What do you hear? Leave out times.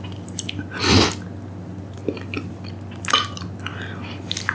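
Close-miked mouth sounds of a woman eating and drinking from a mug after the extremely hot Paqui chip: wet smacks, swallows and scattered clicks, with a few hard breaths, as if through the burn.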